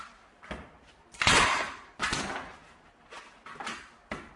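Hand staple gun firing staples through canvas into a wooden stretcher bar: two sharp snaps, about one and a half and two seconds in, among softer clicks and rustles of the canvas being smoothed and pulled taut.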